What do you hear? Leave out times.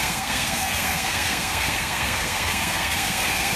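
An LNER InterCity 125 High Speed Train passing along the platform: the diesel hum of power car 43306's MTU V16 engine builds as it nears.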